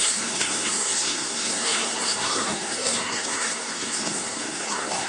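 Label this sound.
frying pan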